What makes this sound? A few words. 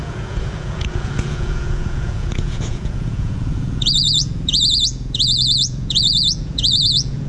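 myna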